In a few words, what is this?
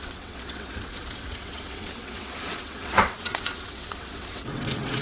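frying fish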